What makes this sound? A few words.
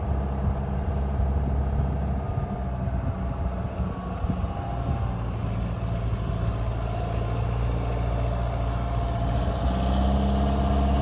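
tractor engine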